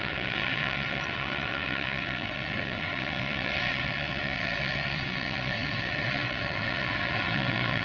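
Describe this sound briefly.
Class 060-DA (LDE 2100) diesel-electric locomotive, Sulzer-engined, running with a steady engine drone as it hauls a freight train slowly forward.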